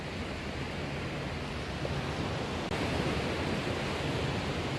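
Steady wash of surf breaking on a sandy beach, an even rushing noise that swells slightly about three seconds in.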